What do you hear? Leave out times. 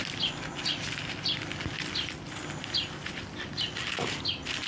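Large kitchen knife chopping fresh greens on a wooden board: a run of quick, uneven cuts with sharper knocks where the blade hits the board.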